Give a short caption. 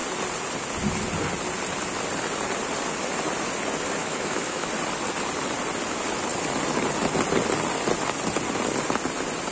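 Steady rain falling on leaves, grass and waterlogged ground, a dense even hiss that swells and eases a little.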